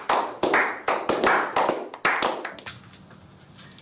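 A small group of people clapping, quick uneven claps overlapping one another, stopping about three seconds in.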